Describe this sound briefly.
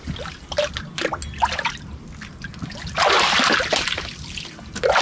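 Water splashing and sloshing in the rocky shallows, in bursts.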